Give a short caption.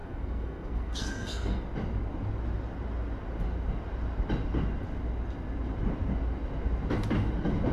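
Commuter electric train running, heard from inside the front car behind the driver's cab.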